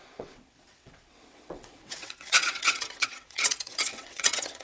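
A pie dish and the dried beans used as pie weights clattering and clinking at a kitchen sink as the beans are cleared out. There are a couple of single knocks, then from about two seconds in a quick, busy run of clinks and rattles.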